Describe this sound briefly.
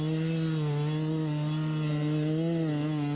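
Enduro dirt bike engine held at high revs under load on a steep hill climb.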